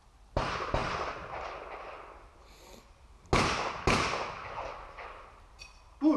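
Over-and-under shotgun fired twice in quick succession, about half a second apart; each sharp report is the loudest sound and trails off with a ringing echo. About half a second in come two quieter bangs, also half a second apart, and a short voice and another sharp crack come near the end.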